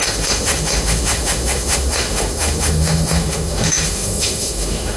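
Quick repeated scratching strokes of a small hand tool on a scooter's rubber inner tube during a puncture repair, about three or four a second, fading out near the end.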